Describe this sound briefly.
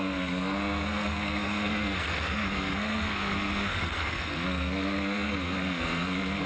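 Honda CRF250R's single-cylinder four-stroke engine revving up and down again and again as the dirt bike is ridden hard along a gravel track, over a steady rush of noise.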